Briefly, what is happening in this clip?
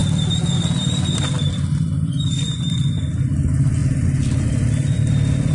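A steady low rumble, with a faint high whine that comes and goes from a toy remote-control rock crawler's small electric motors and gears as it drives over dirt.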